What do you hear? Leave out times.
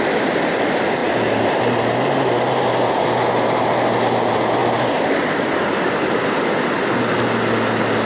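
Shallow river running fast over rocks and stones, a steady rushing of rapids. A faint low hum comes and goes several times underneath.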